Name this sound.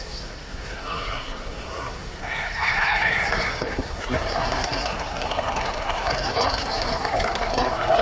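rooster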